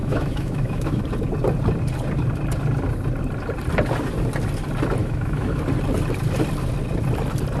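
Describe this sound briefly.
Boat engine running steadily, with scattered light clicks and knocks over it.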